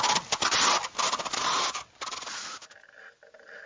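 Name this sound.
footsteps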